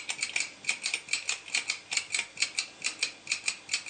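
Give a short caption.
Two wind-up tin handstand clown toys running: a rapid, even clicking from their clockwork mechanisms and tin hands, over a steady high whine.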